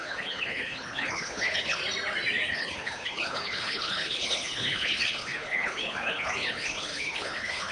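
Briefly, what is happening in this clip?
White-rumped shamas (murai batu) singing at once in a dense, unbroken chorus of rapid, high, varied phrases, typical of a shama singing contest with many caged birds competing.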